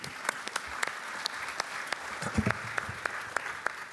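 Audience applauding, many hands clapping, dying away near the end. A low thump at the microphone about halfway through.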